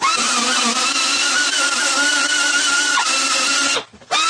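Air-powered die grinder with a small abrasive disc grinding down welds over filled holes in a steel door skin: a steady high-pitched whine over a hiss. It cuts out about three and a half seconds in, winding down, and starts again a moment later.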